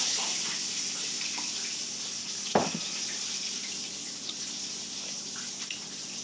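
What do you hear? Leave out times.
Steady loud rushing hiss in the background, strongest in the high treble, with a few short clicks over it.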